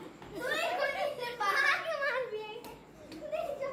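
Children's voices: excited, high-pitched calling and shouting without clear words, in several bursts.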